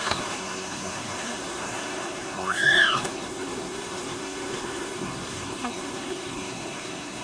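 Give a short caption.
Newborn Ragdoll kittens mewing.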